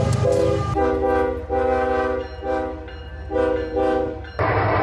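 Diesel freight locomotive's multi-chime air horn sounding a string of chord blasts, some longer and some shorter. At about four and a half seconds it cuts to the steady running of a passing locomotive's diesel engine.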